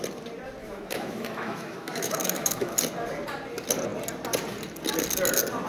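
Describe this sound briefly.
Murmured background conversation, with poker chips clicking again and again as a player shuffles a stack of them in his hand.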